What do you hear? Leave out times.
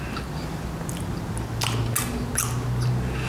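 Chewing a mouthful of chocolate-chip brownie with the mouth closed.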